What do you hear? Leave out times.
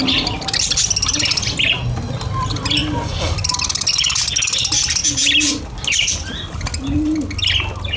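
A flock of budgerigars chattering and chirping.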